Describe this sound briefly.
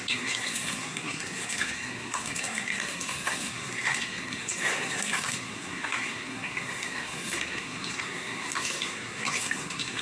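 Ducklings paddling and dabbling in shallow water in a plastic tub: many small, scattered splashes and drips.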